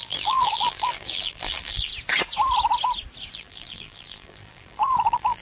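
Birds calling: a dense twittering of high chirps, with short groups of repeated hooked call notes, fading away in the second half. A single sharp knock comes about two seconds in.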